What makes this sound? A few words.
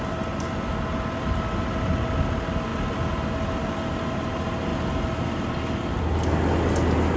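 tractor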